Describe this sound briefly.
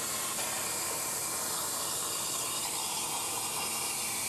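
CNC plasma cutter torch cutting a steel plate: a loud, steady hiss of the plasma arc and its air stream, with a whining tone in it that rises and falls over and over.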